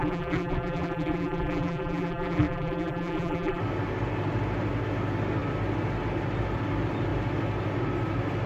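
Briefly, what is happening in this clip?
UTB Universal 650 tractor's four-cylinder diesel engine running steadily under load, pulling a seedbed cultivator (combinator), heard from inside the cab.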